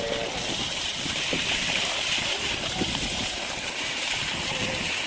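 Water gushing steadily from the open end of a field irrigation pipe and splashing onto mud and hands. The sound cuts off abruptly near the end.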